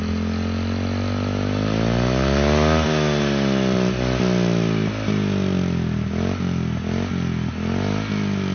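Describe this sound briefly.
Honda Vario 150 scooter's single-cylinder four-stroke engine running through an aftermarket Balera racing exhaust with a stainless steel silencer packed with glass wool.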